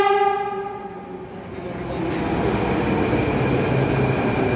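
Short horn blast from an arriving BEML Delhi Metro train, the loudest moment, fading away within about a second. Then the train running in along the platform: a steady rumble with a thin, high, steady whine.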